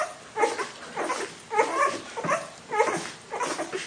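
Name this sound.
puppies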